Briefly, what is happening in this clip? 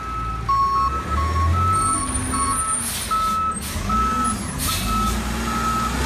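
Garbage truck working a collection route: its engine runs with a low rumble that rises and falls in pitch, its reverse alarm beeps steadily in two spells, and short, sharp air-brake hisses break in several times.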